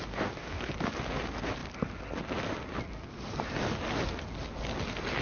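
Footsteps in fresh snow, irregular steps, with wind rumbling on the microphone.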